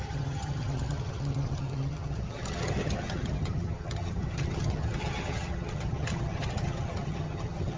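Truck's diesel engine running steadily under way, heard from inside the cab, with road and wind noise over a constant low drone.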